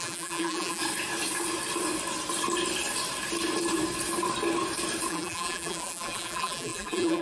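Bathroom tap running into the sink while water is splashed and rubbed onto the face by hand; the running water stops near the end.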